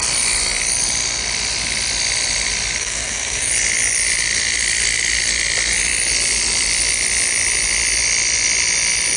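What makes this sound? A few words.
tattoo machine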